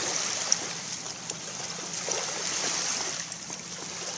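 Shallow water trickling at the shoreline, a steady hiss with a few faint ticks and splashes.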